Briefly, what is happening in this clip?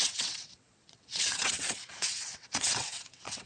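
Paper ephemera (tickets, cheque-style drafts and receipt slips) handled and flipped through by hand: an irregular run of crisp paper rustles, flicks and crinkles with short pauses between.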